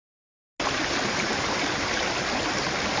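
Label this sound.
stream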